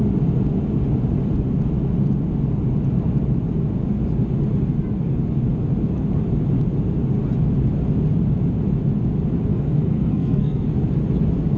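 Airbus A330 cabin noise at a window seat during the climb-out: the steady low rumble of the engines and the airflow past the fuselage, with no change in level.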